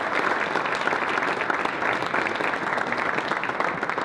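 A crowd of a few dozen people applauding steadily, a dense patter of hand claps.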